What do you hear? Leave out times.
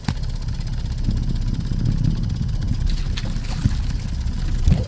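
A small boat's engine idling steadily.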